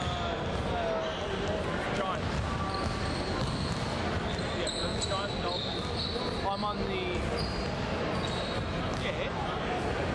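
Basketballs bouncing on a hardwood gym floor amid indistinct voices in a large echoing hall, with a few short high squeaks.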